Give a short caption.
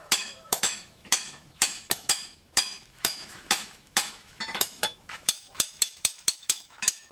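Hand hammer beating the red-hot tang of a leaf-spring steel butcher knife on a steel post anvil. The sharp metallic blows come in quick runs, each ringing briefly, with short pauses between runs.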